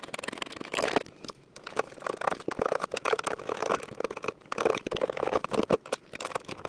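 Hand tools and loose metal and plastic parts clicking, knocking and scraping in irregular bursts as an aftermarket speaker is unbolted from a car's rear parcel shelf. The sounds die down near the end.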